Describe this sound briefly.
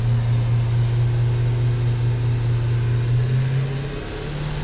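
Twin MerCruiser 5.0 small-block V8 marine engines, heard up close in the open engine bay.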